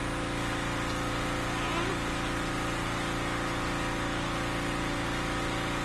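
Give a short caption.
A steady machine hum made of several held tones, unchanging throughout.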